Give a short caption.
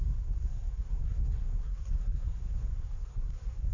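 Honeybees buzzing around an open nuc box.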